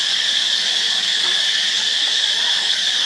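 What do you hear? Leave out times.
Steady, high-pitched insect chorus: a continuous shrill drone at two fixed pitches that never breaks.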